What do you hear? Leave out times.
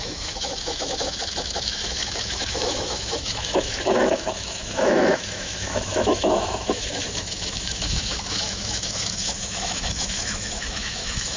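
Garden hose spray nozzle jetting water onto a mower and the wet pavement.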